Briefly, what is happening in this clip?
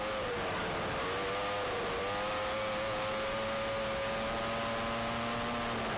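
Engine of a small off-road vehicle driven along a dirt track.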